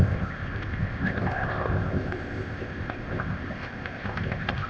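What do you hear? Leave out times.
Underwater rush and gurgle of scuba regulator exhaust bubbles, with scattered clicks, heard through a camera underwater.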